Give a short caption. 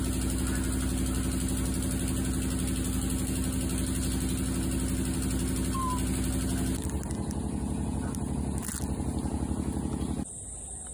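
A steady motor hum with a low, even pitch, starting and stopping abruptly.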